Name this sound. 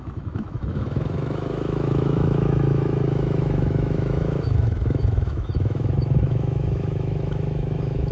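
motorbike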